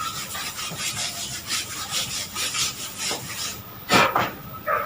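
Blackboard duster wiping chalk off a blackboard: faint repeated rubbing strokes, several a second, with a louder brief noise about four seconds in.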